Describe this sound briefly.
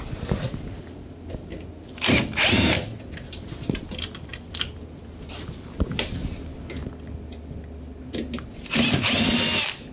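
Cordless drill-driver backing out the two screws that hold a washing machine's top panel.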